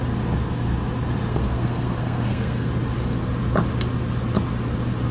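Steady low background hum with a few faint light clicks of a small Phillips screwdriver on a corroded battery-contact screw as it is worked loose, two clicks close together about three and a half seconds in.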